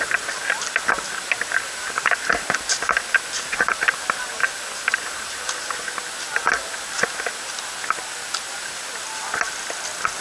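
Scattered light clicks and taps at irregular intervals over a faint steady hiss, thicker in the first half and only a few single clicks later on.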